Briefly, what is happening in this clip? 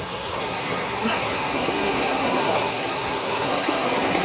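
Small waves breaking and washing up over the sand at the shoreline, a steady rush of surf.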